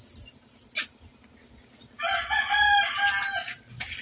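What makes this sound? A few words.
rooster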